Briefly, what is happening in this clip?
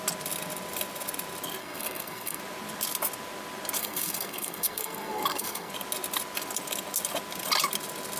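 Scattered light clicks and taps of small hardware being handled by hand: 20 mm screws and printed belt clamps being fitted and screwed in on a 3D-printed CNC frame. A faint steady tone sits underneath.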